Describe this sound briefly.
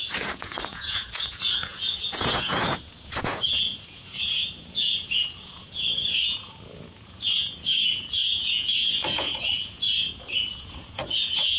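Small birds chirping over and over in quick, high notes.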